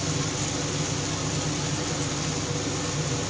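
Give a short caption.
Diced vegetables sautéing in a frying pan over a gas flame: a steady sizzle over a constant low hum.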